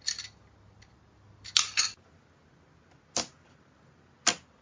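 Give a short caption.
Hands working slime: first a thick, sticky slime squished and poked by fingertips, with rapid wet clicks and squelches. After a short break, hands stir soft cubes in a basin of water, sloshing and dripping.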